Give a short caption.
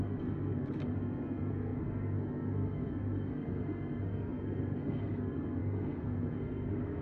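Steady hum of a London Underground 2009 Stock train's on-board equipment as it stands at a station platform, heard from inside the carriage.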